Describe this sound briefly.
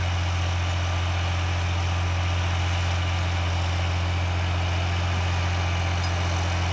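John Deere 4320 tractor's turbocharged six-cylinder diesel running steadily under load while driving a power harrow through the soil.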